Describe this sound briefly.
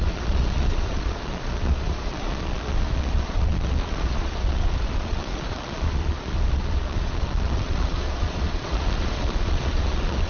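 Ocean surf breaking and washing up the beach, a steady rushing, with low gusty rumble of wind on the microphone.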